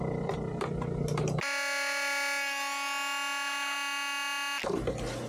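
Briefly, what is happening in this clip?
A FoodSaver vacuum sealer's pump humming steadily while it draws air out of a bag of salmon fillets.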